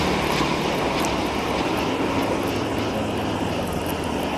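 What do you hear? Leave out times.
Steady rumble and rush of traffic on a busy multi-lane road with a low engine drone.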